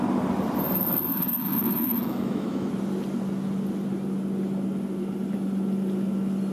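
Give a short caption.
A city bus close by, probably a Moscow electric bus.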